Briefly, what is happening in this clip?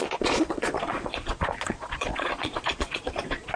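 Close-miked chewing of oden, soft fish cakes and kelp bitten off bamboo skewers, with many wet mouth clicks and smacks coming in louder spells.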